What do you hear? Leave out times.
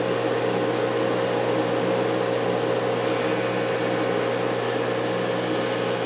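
JET jointer running with a steady motor hum.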